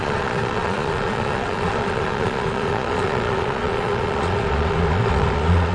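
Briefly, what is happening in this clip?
Truck-mounted road-surfacing paver running.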